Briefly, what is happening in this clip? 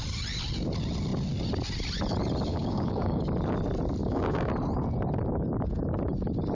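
Vaterra Glamis Uno radio-controlled electric buggy driving around a dirt track, its motor whining and its tyres scrabbling over dirt and grass in bursts, over a steady low rumble.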